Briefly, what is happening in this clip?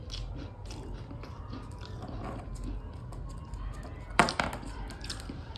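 A rose-ringed parakeet biting and crunching a piece of biscuit with its beak: faint, crisp clicks and crunches throughout.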